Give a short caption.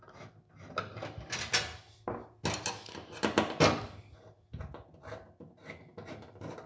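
Woven stainless steel mesh scraping and rattling against a grill shell as it is held down and traced along, in short irregular bursts.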